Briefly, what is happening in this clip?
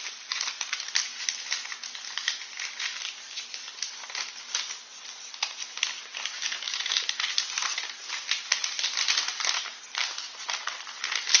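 A sheet of paper rustling and crinkling as a child's hands fold it and press down the creases, with many quick crackles and taps against the surface underneath.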